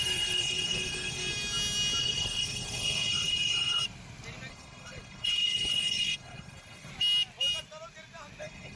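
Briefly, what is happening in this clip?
Motorcycle engines and road rumble from a crowd of bikes riding together, with vehicle horns honking.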